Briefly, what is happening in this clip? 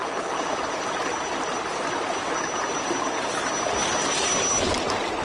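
Shallow creek flowing and trickling over stones, a steady rush of water.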